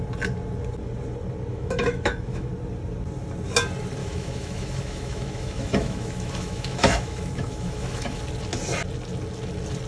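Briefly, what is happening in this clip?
Pan of rice noodles in broth simmering and sizzling over a steady hum, with scattered clicks and clinks of metal utensils on the pan.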